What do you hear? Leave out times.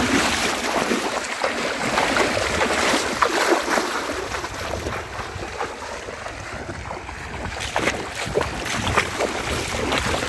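Legs wading through deep, flowing floodwater: constant sloshing with a quick run of splashes as each stride pushes through the water.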